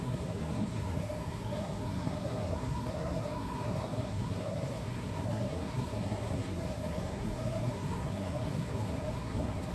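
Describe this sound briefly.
Potato-handling machinery and conveyor belts running with a steady, loud low rumble and a steady tone.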